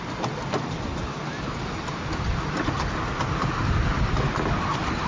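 Miniature Merchant Navy class steam locomotive hauling a long train of passenger coaches toward the listener: a running rumble of wheels on track with irregular sharp clicks, growing louder as it approaches.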